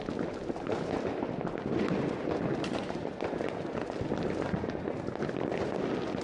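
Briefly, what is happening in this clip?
Continuous dense crackling.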